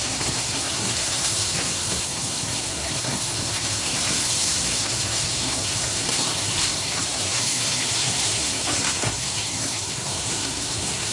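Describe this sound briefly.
A whole flour-dusted fish frying in hot oil in a stainless-steel wok.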